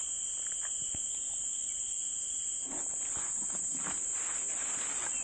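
Steady high-pitched drone of insects, with faint rustling and handling noises starting about halfway through.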